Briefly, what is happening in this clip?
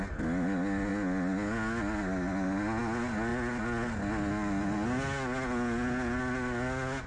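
Dirt bike engine running under the rider, its pitch rising and falling constantly as the throttle is worked.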